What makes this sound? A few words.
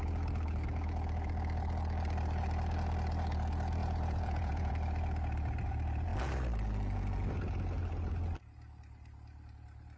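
car engine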